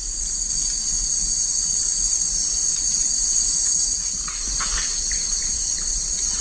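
A night chorus of crickets and other insects trilling steadily in several high-pitched layers, with a few faint rustles of leaf litter in the middle.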